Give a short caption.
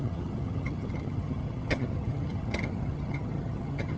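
Outdoor central air-conditioner condensing unit running with a steady low hum, fan and compressor powered through a newly fitted dual run capacitor that replaced a defective one.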